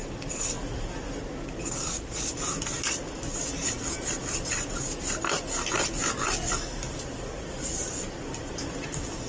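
A cloth being rubbed and scraped along a phone's mid-frame to wipe away leftover adhesive and glass residue, a continuous scratchy wiping. A few sharper scrapes or ticks come partway through and near the end.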